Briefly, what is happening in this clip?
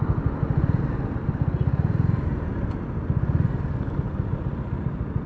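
Suzuki Gixxer SF 250's single-cylinder engine running steadily with an even pulsing as the motorcycle rolls at low speed.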